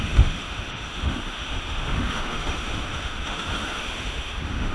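White water rushing below a concrete weir around a kayak, with wind buffeting the microphone in low thumps.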